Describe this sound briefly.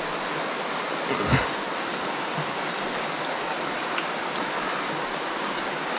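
Small mountain creek running over a rocky bed, a steady rush of flowing water.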